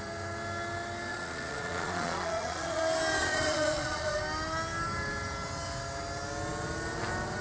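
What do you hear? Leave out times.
Gaui NX4 radio-controlled helicopter in flight, its motor and rotor whine gliding up and down in pitch as it manoeuvres.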